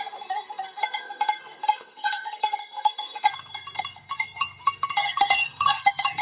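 Goat bells clanking and ringing irregularly as a crowd of goats jostles. From about halfway a low steady hum sits underneath.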